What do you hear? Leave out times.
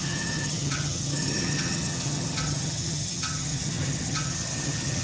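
Four-stroke ATV engines running: a quad idling close by while a small youth quad rides around the track.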